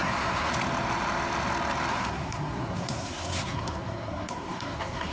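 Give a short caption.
HP Color LaserJet M277n colour laser printer running a print job as a page feeds out.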